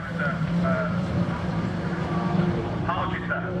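Engines of small junior saloon race cars running steadily as they lap a dirt autograss track, a continuous low drone under the race commentary.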